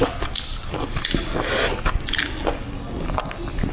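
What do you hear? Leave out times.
Close-miked crackling and clicking of eggshells being cracked and peeled off boiled eggs by hand, mixed with biting and chewing.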